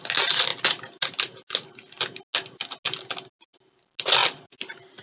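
Plastic and paper packaging crinkling and crackling in the hands as an enamel pin is unwrapped: a run of quick irregular crackles and clicks, thinning out, with one longer rustle about four seconds in before it stops.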